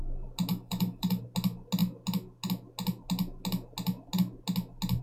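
SteelSeries Sensei gaming mouse button clicked over and over at a steady pace of about three clicks a second, starting about half a second in. The mouse is under test because its right click registers only sometimes.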